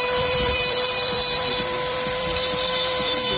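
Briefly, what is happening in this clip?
A small rotary tool running with a steady whine as its bit works on an RC car's chassis and suspension mount.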